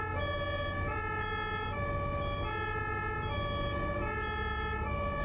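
German ambulance two-tone siren (Martinshorn) alternating steadily between a high and a low tone, heard from on board the ambulance, with a low steady engine and road hum underneath.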